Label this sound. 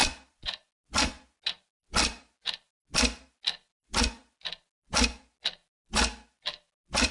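clock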